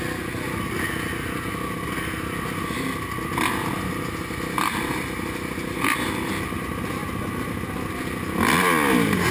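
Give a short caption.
Several dirt bike engines idling together at a motocross starting gate, a steady mixed drone.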